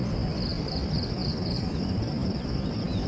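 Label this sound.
insects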